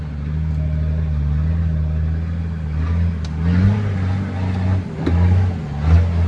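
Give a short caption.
Nissan Patrol 4x4's engine running at low revs as it crawls up a rocky gully.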